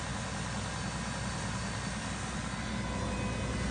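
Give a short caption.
Caterpillar C16 inline-six diesel engine running steadily, with several steady high whining tones over the engine note.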